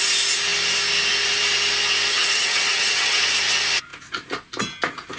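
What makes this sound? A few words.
power tool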